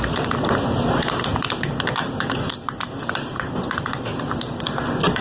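Foil wrapper being peeled and crinkled off a Kinder Surprise chocolate egg: a run of small crackles and rustles, with a louder crackling burst near the end.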